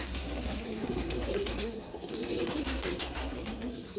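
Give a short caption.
A flock of domestic pigeons cooing together without pause, many low calls overlapping.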